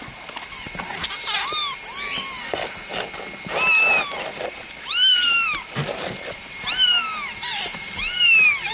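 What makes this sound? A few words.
kitten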